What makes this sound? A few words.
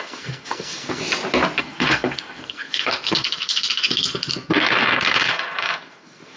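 dice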